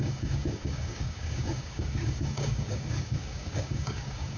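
Pen writing on paper, a run of faint scratching strokes, with one slightly louder tap about halfway through.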